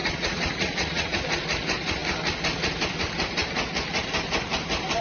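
Band sawmill machinery running steadily, with an even rhythmic pulse of about four beats a second over a hiss and a low hum.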